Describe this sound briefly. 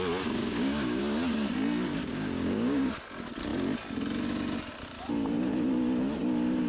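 Dirt bike engine under way on a trail, its revs rising and falling constantly with the throttle, with a few brief drops off the throttle.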